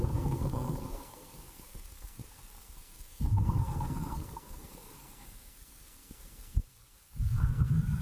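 A scuba diver's exhaled bubbles, heard underwater: three bursts about four seconds apart, each lasting about a second. There is a single sharp click shortly before the last burst.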